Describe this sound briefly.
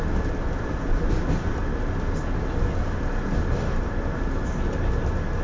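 JR Central 117 series electric multiple unit running along the line, heard from inside the cab: a steady rumble of wheels on rail and running gear, with faint light ticks.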